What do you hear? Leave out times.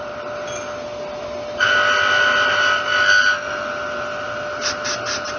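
Compressed-air blow gun hissing with a whistling tone in two bursts.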